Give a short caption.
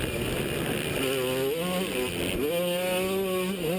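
Motocross dirt bike engine revving as it is ridden, its pitch rising and falling again and again with the throttle and gear changes.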